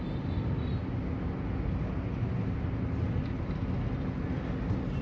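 A steady low rumble, with one sharp click near the end.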